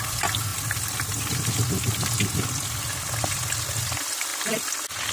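Masala-marinated quail pieces frying in hot oil in a pot: a steady sizzle with small scattered pops and crackles.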